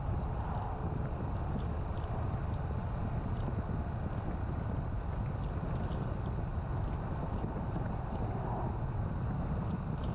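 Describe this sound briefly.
Steady wind rush on the microphone while riding a Suzuki S40 motorcycle at cruising speed, with the single-cylinder engine running underneath.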